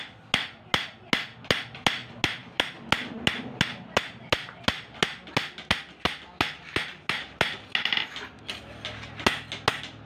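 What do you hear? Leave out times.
Hand hammer forging hot steel from a motorcycle brake disc on a steel post anvil.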